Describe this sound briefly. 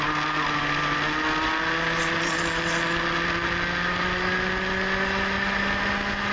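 Rotax Mini Max kart's 125 cc single-cylinder two-stroke engine at high revs, heard from onboard on a racing lap.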